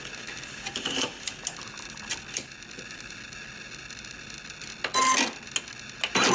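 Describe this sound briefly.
Brother computerized embroidery machine being readied to stitch: scattered clicks and knocks as the fabric and hoop are set in place.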